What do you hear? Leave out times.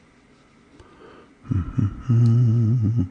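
A few faint computer mouse clicks while images are dragged on screen.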